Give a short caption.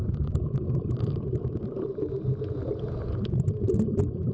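Underwater recording of a diver breathing through a regulator.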